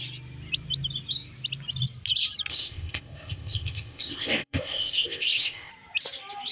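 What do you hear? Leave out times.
Ducklings peeping continuously, a rapid stream of short, high-pitched calls from several birds at once.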